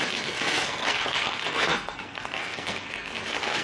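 Thin plastic toy wrapper crinkling and crackling as it is torn open and worked off a squishy toy, irregular throughout, with a sharper crackle about two seconds in.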